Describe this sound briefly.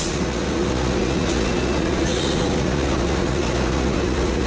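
Automatic armature testing machine running.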